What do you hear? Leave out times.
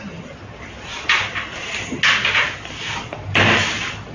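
Decorated calabash gourd played with a small stick.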